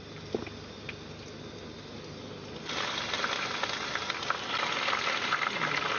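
Raw mutton pieces dropped into a kadai of hot oil and browned onions, setting off loud sizzling and crackling that starts suddenly about halfway through. Before that there is only a low hiss from the pan and a couple of small clicks.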